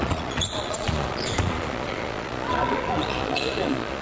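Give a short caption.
Basketball bouncing repeatedly on an indoor court during a game, with players' voices calling out across a large hall.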